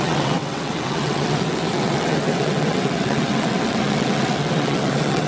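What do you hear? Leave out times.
A Cessna 172SP's four-cylinder Lycoming engine and propeller droning steadily in cruise, heard inside the cabin.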